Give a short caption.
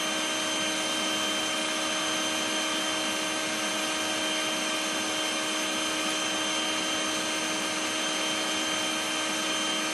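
A steady, unchanging hum with a faint hiss, made of several constant tones. No sound from the pour itself stands out.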